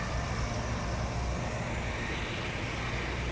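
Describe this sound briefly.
Heavy trucks' diesel engines running as a slow convoy moves past.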